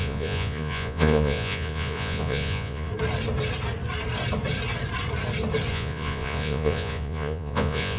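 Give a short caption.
A metal spoon stirs a large stainless steel stockpot of soy milk heating on the stove, scraping and rubbing against the bottom and sides in repeated strokes, with a few sharper clinks against the pot. A faint steady hum sits underneath.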